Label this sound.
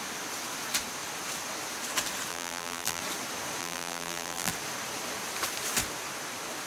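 forest ambience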